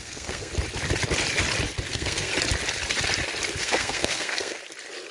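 Tyres rolling and splashing through wet mud and puddles on a dirt trail, with wind and bumps rumbling on the handlebar-mounted microphone; it dies down about five seconds in.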